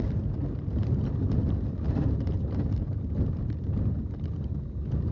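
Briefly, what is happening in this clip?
Car driving slowly over a rough, muddy dirt forest track: a low rumble of engine and tyres with frequent knocks and jolts from the ruts and stones.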